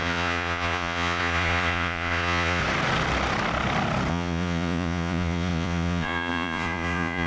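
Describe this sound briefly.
Ambulance helicopter, an Airbus H145, flying low with steady rotor and turbine noise.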